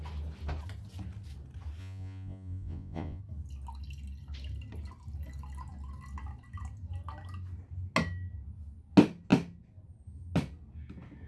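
Water poured into a clear drinking glass, splashing into it, followed by four sharp knocks as the pitcher and glass are handled on the table, over a low steady hum.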